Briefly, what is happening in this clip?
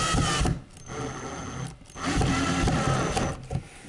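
Cordless drill/driver driving a long wood screw through the back of a wooden doll high chair into the arm post.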